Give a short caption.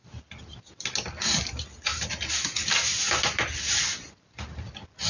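Craft knife scraping through paper as the corners of a sheet are cut off along a corner template, in a series of short scratchy strokes with brief pauses between them, along with the rustle of paper offcuts being handled.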